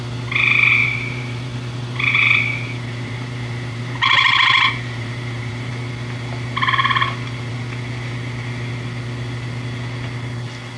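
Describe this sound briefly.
Gray tree frogs calling.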